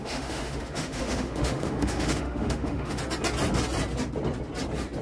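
A room rattling and creaking in strong earthquake shaking: a dense clatter of walls, fittings and loose objects over a steady low rumble.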